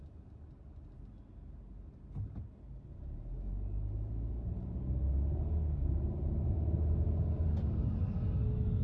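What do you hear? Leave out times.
Car interior: quiet while the car is stopped.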